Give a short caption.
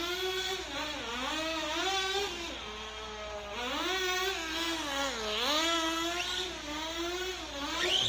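The small nitro engine of a 1/16-scale Sportwerks Chaos RC buggy running hard with a high-pitched whine.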